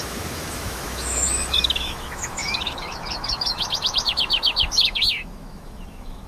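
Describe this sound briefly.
A songbird singing.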